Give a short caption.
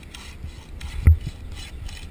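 Hand pruning saw cutting into a dead, dry pine limb with back-and-forth rasping strokes.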